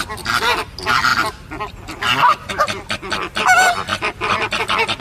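Waterfowl calling: a few short nasal honks and quacks from mallard ducks and a flamingo, the clearest two about halfway through, with light clicks in between.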